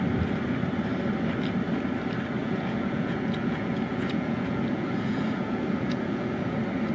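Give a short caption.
Steady hum of passing road traffic.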